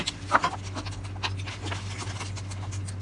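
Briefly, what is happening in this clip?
Fingers tearing crispy batter and meat off a deep-fried whole chicken, with chewing and scattered small crackles and clicks, a few louder than the rest. A steady low hum runs underneath.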